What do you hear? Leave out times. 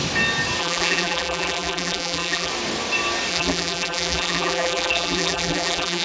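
Steam locomotive 3751, a 4-8-4, pulling away with its bell ringing over and over above a steady hiss of steam.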